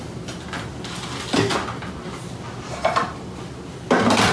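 Food processor pulsed in three short bursts, the last the longest and loudest, blending a thick cream cheese and yogurt filling.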